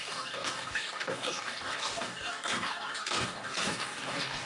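Kitchen knife cracking through the head and collar bones of a chicken grunt on a wooden cutting board: a few sharp knocks and crunches, the loudest two close together about three seconds in. A tap runs in the background.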